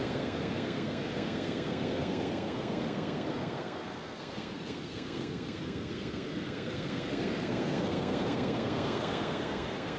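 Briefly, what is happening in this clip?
Sea surf.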